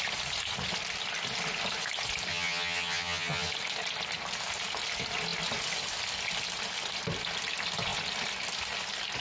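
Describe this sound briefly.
Cornstarch-battered chicken pieces deep-frying in hot oil in a kadhai, a steady crackling sizzle during the first fry of a double fry. A metal spatula stirs the pieces.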